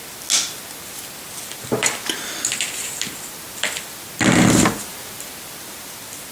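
Small hand cutters snipping root material, a sharp click about half a second in, then light rustling and small clicks as fine roots are handled, and a short clatter a little before the middle as the cutters are set down on the table.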